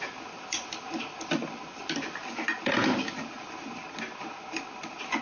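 Light metallic clicks and clinks of a screwdriver and small metal parts being worked on a 1930s Burroughs adding machine while its cover screws are taken out, with one louder knock about three seconds in.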